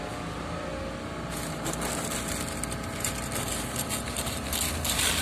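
A plastic bag of coarse sea salt rustling and crinkling as a hand opens it and reaches in. It starts about one and a half seconds in and is loudest near the end; before that there is only a faint steady hum.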